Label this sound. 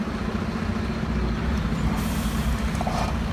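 RC truck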